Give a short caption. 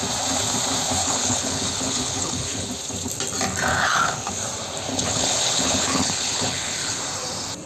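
Poori deep-frying in hot oil.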